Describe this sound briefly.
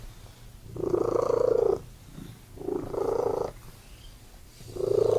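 Domestic cat purring.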